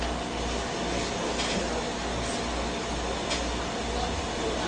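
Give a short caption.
Indistinct murmur of people talking in a room over a steady low rumble, with a few faint clicks and knocks.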